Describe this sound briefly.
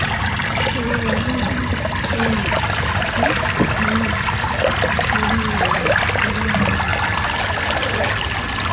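Water trickling and splashing steadily in a goldfish farm tank.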